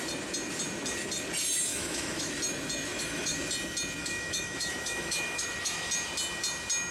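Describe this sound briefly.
A Safetran mechanical crossing bell rings with rapid, evenly repeated strikes over the rumble and wheel clatter of loaded freight flatcars rolling past.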